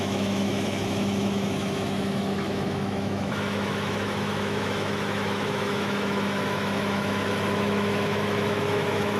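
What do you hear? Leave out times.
Caterpillar D6R XL bulldozer's diesel engine running steadily as the dozer pushes soil and vegetation with its blade.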